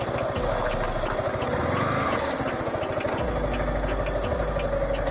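Yamaha R15M's 155 cc single-cylinder engine running at low revs as the bike rolls slowly, then idling with the bike stopped in neutral.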